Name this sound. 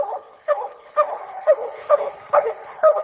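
dog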